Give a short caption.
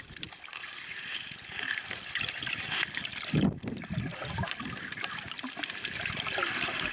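Underwater sound near a rocky reef.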